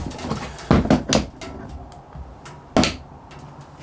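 Handling noises as a portable light is picked up and switched on: a few clicks and knocks, the loudest one about three seconds in.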